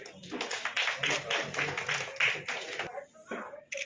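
Applause from a small audience in a hall, dying away about three seconds in, followed by a couple of sharp clicks near the end.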